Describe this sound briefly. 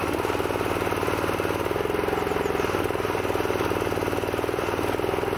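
Small single-cylinder petrol engine (an 11 hp Honda or a clone) running steadily on a homemade hydraulic mini excavator, turning the gear pump by V-belt. Its lower note shifts a little as the hydraulic controls are worked during digging.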